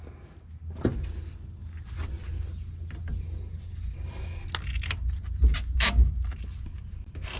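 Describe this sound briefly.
Hand-tool work on a truck air dryer's air-line fittings.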